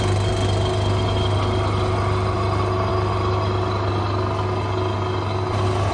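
Vacuum pump of a phone-screen vacuum laminating machine running with a steady low hum as it draws the chamber down.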